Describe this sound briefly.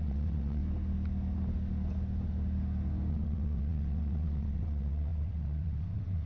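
Side-by-side UTV engine running steadily under light throttle while driving a dirt trail, heard from inside the cab.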